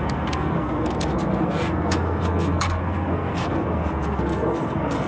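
Steady low rumble with scattered light clicks and knocks as the insulated lid and brood box of a wooden beehive are lifted off.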